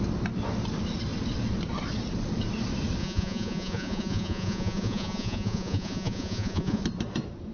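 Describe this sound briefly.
Commercial kitchen background noise: a steady hum of ventilation and equipment.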